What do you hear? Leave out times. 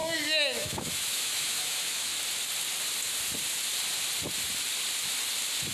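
Hurricane Fiona's wind and driving rain as a steady rushing noise.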